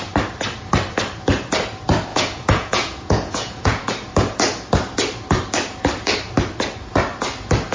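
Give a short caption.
A football being juggled on the feet.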